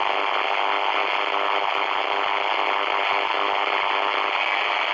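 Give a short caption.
Portable multiband radio receiver putting out loud, steady interference: a dense buzzing hiss with several steady tones running through it. The uploader takes it for radio jamming from a 5G base station.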